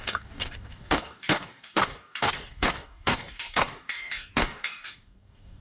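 A fast string of about nine gunshots, a little under half a second apart, during a multigun stage, with metal ringing after the last few shots as steel targets are hit.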